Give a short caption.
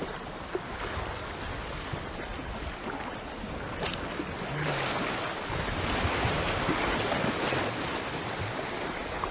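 Small sea waves washing against rocks: a steady rushing noise that swells and eases.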